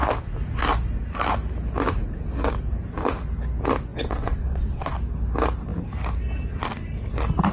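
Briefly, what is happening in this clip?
Close-up crunching and chewing of dry clay chunks: sharp, brittle bites with chewing in between.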